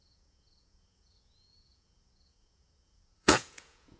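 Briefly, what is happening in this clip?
A single shot from a .22 Umarex Gauntlet PCP air rifle.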